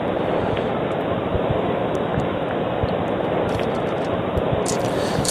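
Strat-O-Matic player cards being handled and laid on the cardboard game board: faint rustling and a few light taps over a steady low hiss.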